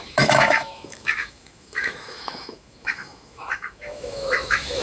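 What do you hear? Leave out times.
Light metal clicks and clinks of engine gears and parts being handled.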